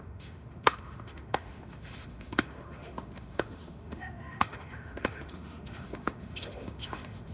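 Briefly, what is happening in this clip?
Pickleball rally.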